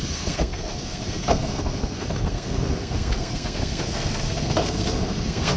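Wind buffeting the microphone of a camera on a racing catamaran's bowsprit as the boat sails fast under spinnaker, over water rushing past the hulls. A few sharper splashes of spray come through.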